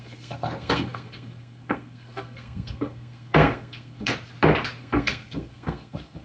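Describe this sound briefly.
Wooden wardrobe doors being opened and handled, with a string of irregular clicks and knocks.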